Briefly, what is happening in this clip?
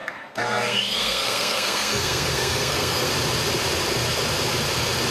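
A motor spins up with a rising whine that levels off into a steady high-pitched running note, loud and noisy.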